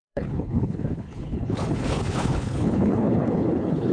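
Wind blowing across the microphone on an open boat at sea, with water noise beneath it. It cuts in suddenly after dead silence and briefly gets louder and brighter about two seconds in.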